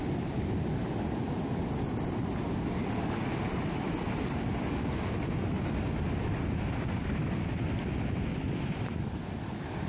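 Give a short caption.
Ocean surf breaking and foam washing up the shore, with wind buffeting the microphone.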